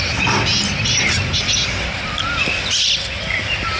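Birds chirping: short, scattered calls, some of them quick rising-and-falling whistled notes, over a steady low background noise.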